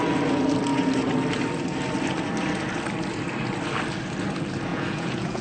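Shallow river water rushing steadily over rocks.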